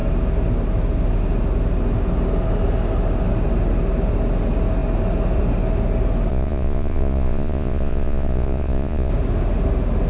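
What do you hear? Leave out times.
Tour helicopter in level flight, heard from inside the cabin: the rotor and turbine engine give a loud, steady low drone with a constant whine over it, unchanging throughout.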